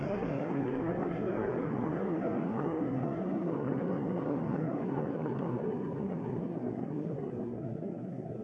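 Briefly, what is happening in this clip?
Atomic bomb explosion on an old film soundtrack.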